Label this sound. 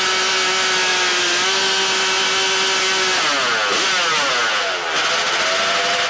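motorcycle engine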